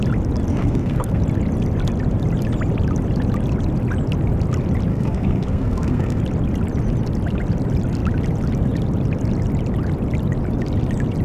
Soundscapes > Nature
flood tide 2 - baywood - 12.25
The sound of a stream formed when the tide rises enough to break over the small hill between the marsh plants and the sand, filling up a temporary pond.
beach, field-recording, stream, water